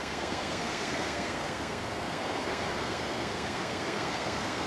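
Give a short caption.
Sea surf washing steadily on the shore, a continuous rush of noise, with a light breeze.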